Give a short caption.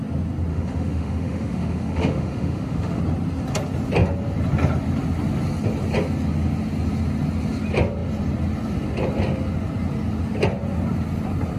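Caterpillar 320C excavator's six-cylinder diesel engine running steadily while it digs.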